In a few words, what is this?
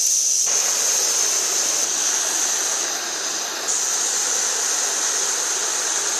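camp stove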